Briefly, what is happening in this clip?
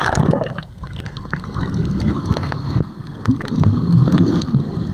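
Underwater sound through a camera housing: muffled swirling and gurgling of water with many small clicks and knocks.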